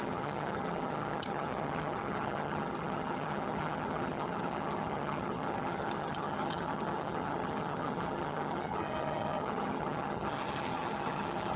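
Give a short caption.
Class 45 'Peak' diesel locomotive with its Sulzer twelve-cylinder engine running at the platform, a loud steady drone.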